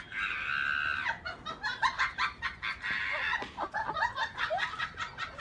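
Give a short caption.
Chickens squawking and clucking in agitation, stirred up by a dog at the gate: several drawn-out squawks with quick, sharp clucks in between.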